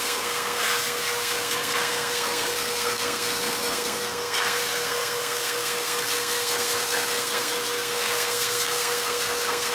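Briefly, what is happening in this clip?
Shernbao pet force dryer running, blowing air steadily through its hose onto a wet dog's coat: an even rushing of air with a constant hum and a few faint knocks.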